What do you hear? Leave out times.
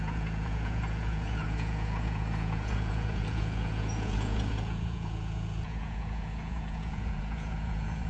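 Engine of a heavy earthmoving machine running steadily under work. The sound drops off.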